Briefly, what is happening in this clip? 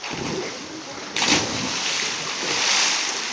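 Swimmers in life jackets kicking and splashing through pool water.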